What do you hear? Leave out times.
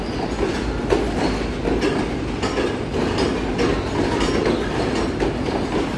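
Passenger coaches of an express train rolling past, their wheels clicking and clattering over rail joints over a steady rumble.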